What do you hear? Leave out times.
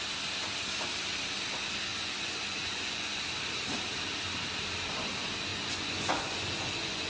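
Automatic PVC pipe belling machine running: a steady hiss with a faint high whine.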